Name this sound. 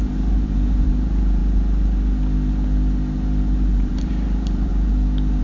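hum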